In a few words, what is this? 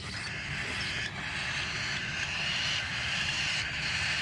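parrot chicks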